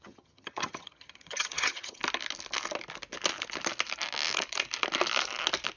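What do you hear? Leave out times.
Thin clear plastic accessory bag crinkling as hands work a small toy part out of it.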